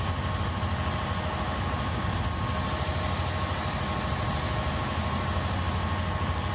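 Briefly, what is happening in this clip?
Car ferry's engines running steadily under way: an even deep drone with a faint steady whine above it, heard from the open car deck.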